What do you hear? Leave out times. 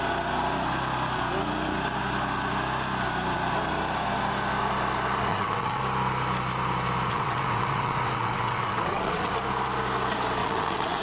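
A BCS 749 walk-behind tractor's 13-horsepower single-cylinder Honda gas engine running under load, driving a Berta 26-inch flail mower that is chopping through dead cornstalks and cowpea vines. The engine runs steadily, with its pitch dipping briefly a few times.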